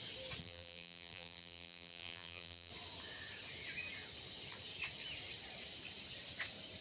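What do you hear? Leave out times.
Steady high-pitched trilling of insects.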